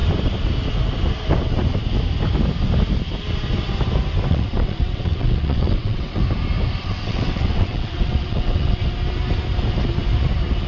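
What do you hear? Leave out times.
Wind rushing over the camera microphone and a mountain bike rattling and knocking over rough ground while riding fast downhill.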